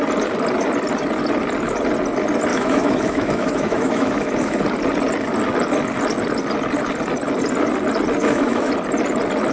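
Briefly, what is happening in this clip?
Homebuilt wooden tank driving, its twin NPC Black Max electric drive motors and wooden-slat tracks running.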